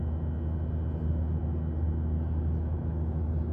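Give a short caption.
Airliner cabin noise: the steady drone of the jet engines and airflow, with a low hum and faint steady whines.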